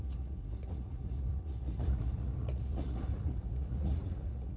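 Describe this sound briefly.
Passenger train running, heard from inside the carriage: a steady low rumble.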